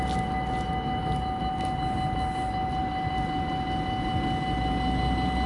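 Dutch level-crossing warning bells sounding continuously, a steady high ringing tone with no break, signalling that the crossing is closed for an approaching train. A low rumble of wind and road traffic lies underneath.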